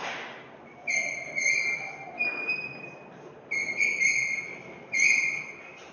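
Chalk squeaking on a blackboard while words are written: about five short, high-pitched squeals, each lasting about half a second to a second.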